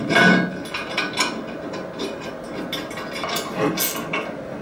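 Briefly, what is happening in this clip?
Steel bolts and nuts clinking against a rusty steel motor bracket as they are fitted and tightened with a wrench: a scatter of small metallic clicks.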